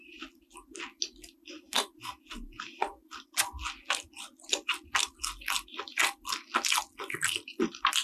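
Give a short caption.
Close-miked biting and chewing of a flaky cream-filled croissant: irregular crisp crackles of the pastry with each bite and chew.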